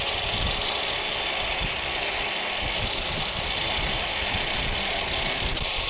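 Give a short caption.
Angle grinder with a thick grinding wheel running at full speed while an axe blade is ground against the wheel: a loud, steady high whine with grinding hiss, starting suddenly at the outset.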